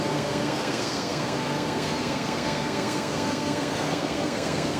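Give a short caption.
Steady din of an automatic palletizing line running, with conveyors and drive motors going.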